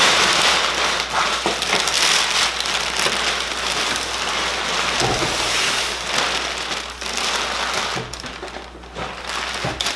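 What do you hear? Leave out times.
Large clear plastic bag crinkling and rustling continuously as it is worked off a printer and bunched up by hand.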